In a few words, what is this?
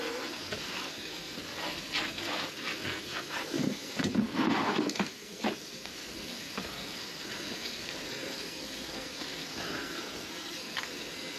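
water tap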